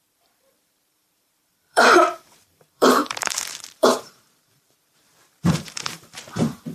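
A girl coughing hard on a mouthful of ground cinnamon: three loud coughs starting about one and a half seconds in, roughly a second apart, then a string of smaller coughs and splutters.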